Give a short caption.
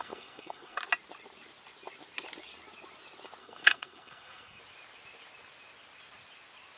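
Metal tongs setting cooked snail shells down on a ceramic plate: a few sharp clicks.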